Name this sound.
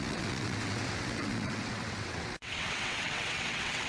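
rain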